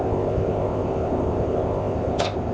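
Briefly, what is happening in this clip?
High-flame gas wok burner rushing steadily while an egg omelette fries in oil in the wok. A few sharp clicks of cooking utensils against the wok break through.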